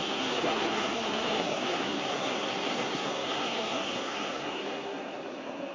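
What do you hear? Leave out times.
Tohoku Shinkansen bullet train running through the station at speed.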